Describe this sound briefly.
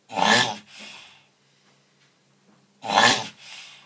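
A male tortoise mounted on a female grunting in rhythm as he mates.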